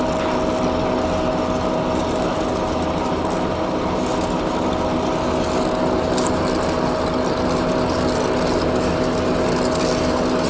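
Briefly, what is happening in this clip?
Horizontal boring mill driving a large twist drill through a steel threaded rod stuck in a clevis, drilling the rod out. The machine runs steadily, a hum with a few steady tones over the cutting noise.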